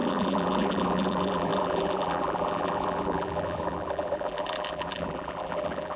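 Motorcycle engine slowing down: its steady note drops and the sound fades as the bike comes off speed, with light rattling ticks in the second half.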